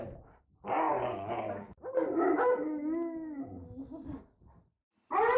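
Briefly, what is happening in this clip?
Two Labrador-mix dogs, one of them part husky, 'talking': a run of short pitched yowls back and forth.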